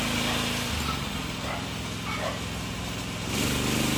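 Small engine of a homemade mini wheel loader running as the loader drives. Its note shifts about a second in, then picks up and gets louder near the end.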